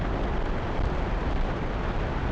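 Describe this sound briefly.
Heavy wind buffeting on an action camera's microphone during a fast bicycle ride, mixed with tyre rumble on asphalt.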